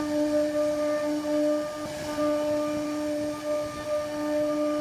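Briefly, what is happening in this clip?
CNC router spindle running with a steady high-pitched whine over a hiss as its bit carves a relief pattern into a wooden door panel.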